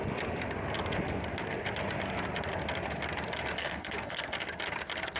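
Light metallic clinking and jangling from a trailer door's steel lock handle and keeper as a wire is worked through the hasp, a quick run of small clicks that keeps going, over a steady low hum.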